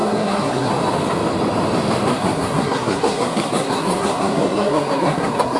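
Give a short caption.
A freight train's tank cars and boxcars rolling past, steel wheels on the rails in a steady rumble.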